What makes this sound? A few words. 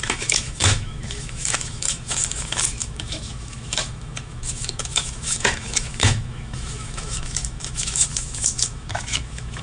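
card pack wrapper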